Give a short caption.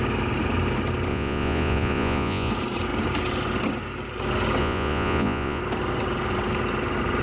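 Engine running steadily to drive a large hydraulic log splitter as it forces a big log through the splitting wedge, with a few sharp cracks along the way.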